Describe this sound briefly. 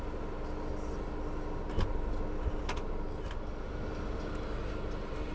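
Street traffic rumbling with a steady low hum.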